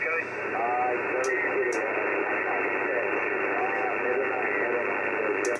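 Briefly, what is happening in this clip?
Single-sideband voice of an amateur radio operator on the 80-metre band, received on an Icom transceiver tuned to 3.789 MHz lower sideband and played through its speaker. The talk is thin and cut off in the treble, over a steady hiss of band noise.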